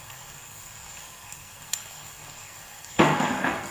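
Chopped bell peppers, garlic and onion frying quietly in a nonstick frying pan, a faint steady sizzle. A single click about two seconds in, and a short, louder rush of noise near the end that fades within a second.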